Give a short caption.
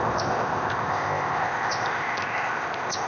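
Woodland ambience.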